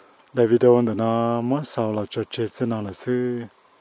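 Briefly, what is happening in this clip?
A steady, high insect chorus, with a man's voice over it in phrases separated by short pauses; the voice is the loudest sound.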